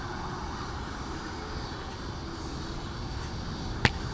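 Steady low outdoor background rumble and hiss with faint steady tones, and a single sharp click about four seconds in.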